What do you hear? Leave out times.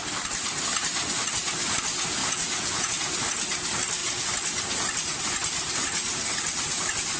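Automatic tin-can seam welding line running: a steady, dense hiss with a metallic clatter and a strong high-pitched band, without pause.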